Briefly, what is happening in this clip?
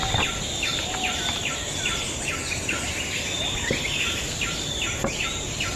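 Knife chopping vegetables on a wooden cutting board: irregular sharp knocks of the blade striking the board, sometimes several in quick succession. Behind it, a steady high insect drone and birds calling.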